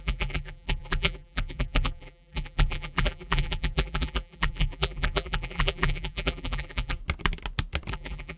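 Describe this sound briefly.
Typing on a MintCaps YQ84 75% mechanical keyboard with Leobog Graywood V3 switches and MSA double-shot ABS keycaps: a quick, dense run of keystrokes with a few short pauses.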